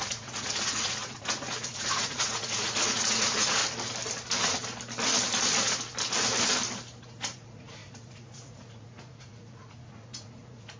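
Clear plastic packing bag crinkling and rustling as it is pulled off a heavy item. The crinkling stops about two thirds of the way through, and a few light clicks follow.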